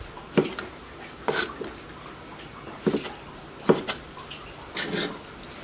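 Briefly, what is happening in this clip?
Kitchen knife chopping spring bamboo shoots on a wooden chopping block.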